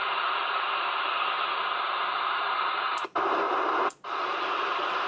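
Steady receiver static hissing from a CB radio's speaker on an empty channel with the squelch open. It cuts out for a split second three times: near the start, just after two and a half seconds in and around three and a half seconds in, as the channel and front-panel knobs are turned.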